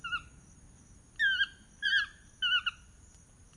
Soundscapes > Nature
Toucans calling
Two toucans are calling in La Fortuna, Costa Rica. Recorded with an Olympus LS-14.
bird, birds, birdsong, caribbean, field-recording, singing, toucan, toucans